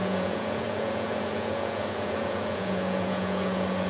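Steady machine hum, like a running fan, with a constant low tone and a fainter higher one.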